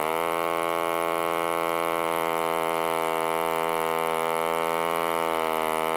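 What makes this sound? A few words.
model engine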